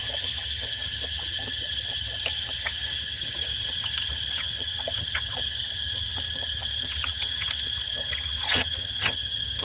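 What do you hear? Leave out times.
A steady, high-pitched chorus of insects runs throughout. Many short clicks and crunches of someone chewing and eating sound over it.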